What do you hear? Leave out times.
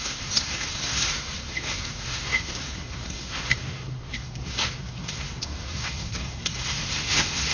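Leafy branches being broken off bushes and handled: repeated sharp twig snaps and crackles with bursts of rustling leaves. A few faint short chirps sound in the background.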